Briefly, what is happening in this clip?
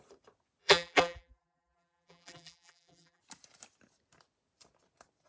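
Trading cards being handled and shuffled by hand: scattered soft clicks and rustles of card stock and packaging.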